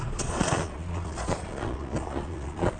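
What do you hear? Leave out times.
Soft, powdery frozen foam ice being bitten and chewed.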